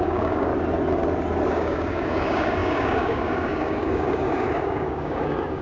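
Helicopter passing over, a loud steady engine-and-rotor noise that eases slightly near the end.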